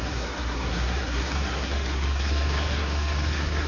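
A Hino truck's diesel engine running with a steady low rumble, swelling slightly partway through.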